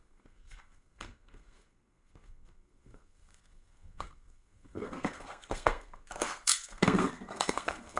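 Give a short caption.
Trading-card pack wrappers being torn open and crinkled while cards are handled.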